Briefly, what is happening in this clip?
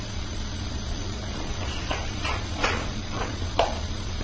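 Steady low electrical mains hum in the recording.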